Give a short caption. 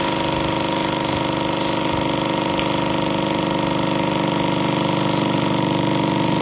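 Pressure washer's motor running steadily, a continuous even drone.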